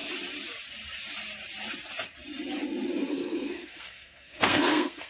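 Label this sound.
snake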